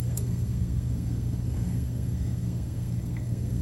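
Steady low electrical hum with faint room noise, and a faint click about half a second in.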